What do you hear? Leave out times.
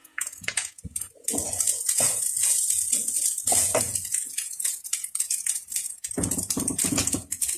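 Wooden spatula stirring and scraping fried rice around a wok, giving irregular taps and scrapes over a light sizzle.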